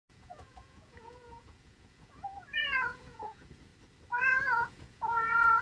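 A domestic cat meowing: a faint call about half a second in, then three louder meows, each bending up and down in pitch, the last near the end.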